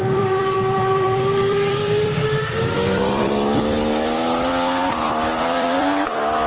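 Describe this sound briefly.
Formula 1 car engines screaming at high revs as the cars run by. Early on the pitch climbs and drops sharply with each quick upshift.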